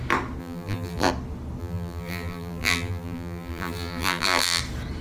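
Short, sharp mouth and throat sounds from a boy straining to swallow a tiny plastic water bottle held in his mouth: three brief clicks a second or more apart, then a louder double burst near the end.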